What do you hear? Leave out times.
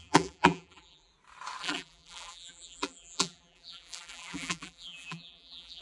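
Hammer driving nails into a wooden beehive box.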